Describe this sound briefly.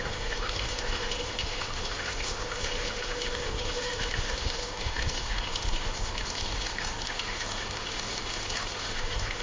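Aquarium water trickling and dripping steadily over a steady hum, with a few faint ticks.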